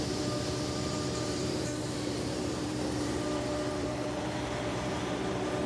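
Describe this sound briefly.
CNC router spindle running steadily with its tapered carving bit milling into a block of wood: a continuous machine noise with a steady whine.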